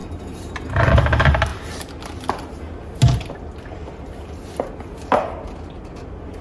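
Kitchen items being handled on a countertop: a short clatter, then a single sharp knock and a few light clicks.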